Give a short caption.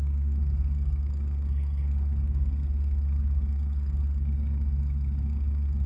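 Race car's engine idling steadily, heard from inside the car, with an even low hum and no revs.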